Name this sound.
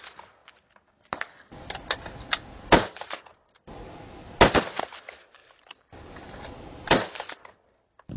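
rifle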